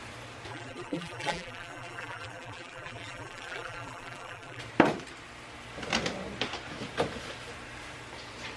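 Cardboard packing box and styrofoam packing being handled and pulled off a large boxed copier: scattered scrapes and rustles of cardboard with knocks. The loudest is a sharp knock a little past halfway, followed by a quick run of scrapes and taps.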